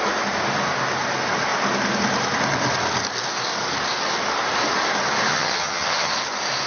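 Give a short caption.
Hornby Smokey Joe 0-4-0 model locomotive running on its track and hauling a long rake of coaches, with a steady running noise and wheels clicking over the rail joints.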